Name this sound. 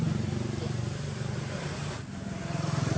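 engine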